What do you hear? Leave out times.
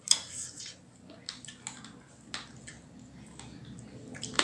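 Eating by hand from metal plates: soft chewing and squishing of food, with scattered sharp clicks and taps of fingers on the plates.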